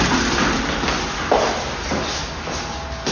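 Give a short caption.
Footsteps on a hard floor stepping out of an elevator car, with a few scattered knocks and scuffs.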